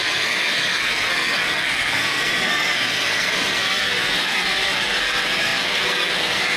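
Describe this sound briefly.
Band sawmill blade cutting lengthwise through a dry teak log: a steady, hissing rasp of the blade in the wood at an even level.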